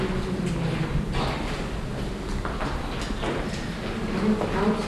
vaison la romaine, roman church, cloister
Walking on the cloister of the historic church. The sound of footsteps and visitors talking.
international village scapes - topographic field recordings and social ambiences